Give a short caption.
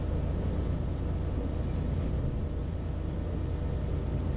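Diesel locomotive engine running steadily under way, heard close to its exhaust stack, a deep even drone.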